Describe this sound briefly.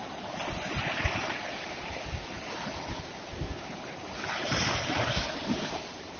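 Small Gulf of Mexico waves breaking and washing up a sandy beach.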